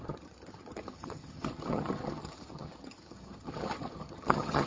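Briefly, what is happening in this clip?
Mountain bike rolling down a rocky trail: tyres crunching over loose stones.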